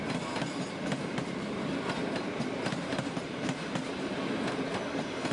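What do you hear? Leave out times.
Locomotive-hauled Intercity passenger train passing close by.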